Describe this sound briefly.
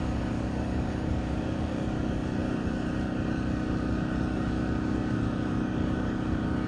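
Portable generator's small engine running at a steady, unchanging speed.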